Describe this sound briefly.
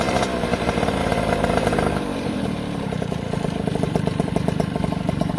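Peugeot 103 50cc two-stroke moped engine with an expansion chamber exhaust, revved on the stand.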